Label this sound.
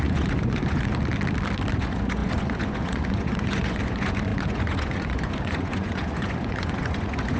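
wind noise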